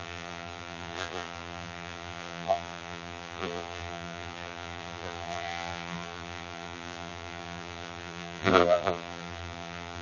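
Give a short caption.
Chicken adobo sizzling and simmering faintly in a frying pan.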